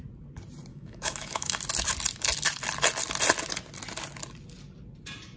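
Football card pack wrapper being torn open and crinkled, a dense crackling from about half a second in to about three and a half seconds in.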